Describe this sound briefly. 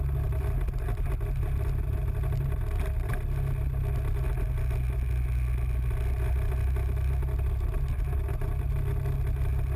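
ATV engine running steadily while riding a dusty dirt trail, loud and close to the microphone with a heavy low rumble.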